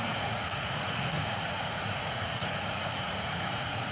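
Four computer mouse clicks in two pairs, each pair about half a second apart, over a faint steady hiss.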